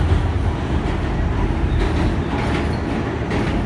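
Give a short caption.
R46 subway car running along the track, heard from inside the car: a steady, loud rumble of wheels on rails and car body, with no stop or change through the stretch.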